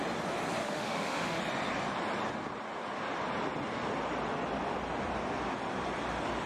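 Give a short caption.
Heavy toll-road traffic going past: a steady noise of tyres and engines from cars and trucks, with a low engine drone from the passing trucks.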